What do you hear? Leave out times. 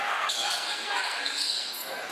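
Basketball being dribbled and bouncing on a hardwood gym floor during live play, in the echo of a large gym, amid players' and spectators' shouting voices.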